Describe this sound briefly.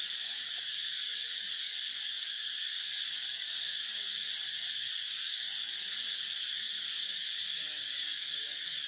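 Steady, high-pitched drone of a chorus of insects, holding the same level throughout.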